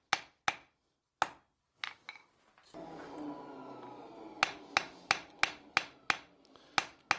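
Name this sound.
hammer on anvil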